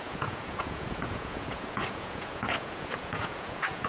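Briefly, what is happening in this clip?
A basketball shot striking the hoop.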